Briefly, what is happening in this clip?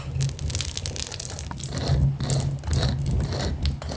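Spiked uncapping roller rolled over a capped honeycomb frame, crackling and tearing as its pins pierce the wax cappings.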